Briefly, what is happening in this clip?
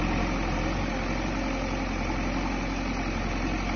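JCB 3DX backhoe loader's diesel engine running steadily while the backhoe arm digs soil.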